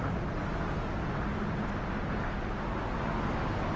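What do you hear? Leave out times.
Tokyo Monorail train running along its elevated guideway and moving off, over a steady wash of road traffic noise.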